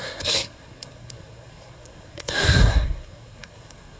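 A crying girl's breathing between words: a short breath about half a second in, then a heavy sigh about three seconds in, the loudest sound.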